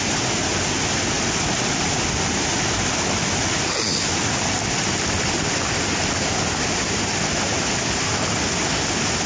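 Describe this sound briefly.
Shallow creek water rushing steadily over limestone ledges.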